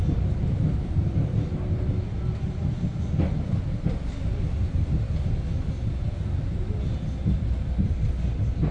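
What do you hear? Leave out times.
Inside a Hyundai New Super Aerocity city bus with a C6AF CNG engine, heard while driving: a steady low running rumble from the engine and road.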